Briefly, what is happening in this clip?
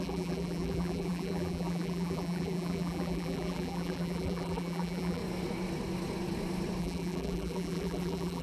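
Electric go-kart motor whining steadily at speed, heard on board the kart.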